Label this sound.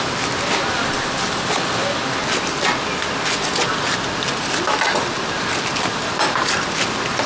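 deep frying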